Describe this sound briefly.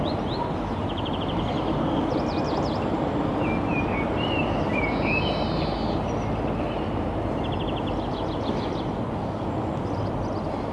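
Small birds chirping and giving short, quick trills again and again, over a steady low background din of city noise.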